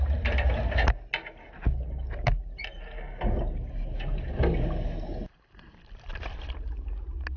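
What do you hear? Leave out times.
Underwater sound picked up through a camera housing in a submerged escape-training cage: a heavy low rumble with the bubbling and gurgling of air streaming up through the water, and scattered knocks and scrapes as people move against the cage.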